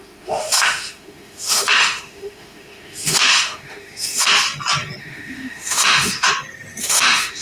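Kitchen knife chopping firm watermelon rind into small dice on a wooden cutting board: about nine crisp strokes through the rind onto the board, roughly one a second, some in quick pairs.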